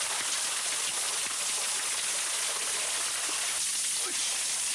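A waterfall pouring onto a person standing beneath it: a steady, dense rush of falling and splashing water.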